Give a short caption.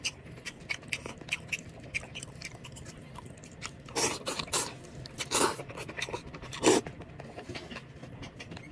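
A person eating noodle soup.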